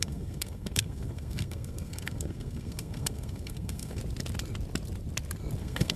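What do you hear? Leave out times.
Campfire burning.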